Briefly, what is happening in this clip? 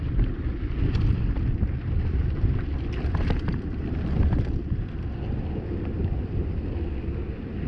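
Mountain bike rolling downhill over a rough dirt road, heard on a GoPro: steady wind and tyre rumble with frequent sharp rattles and knocks as the bike jolts over the bumps.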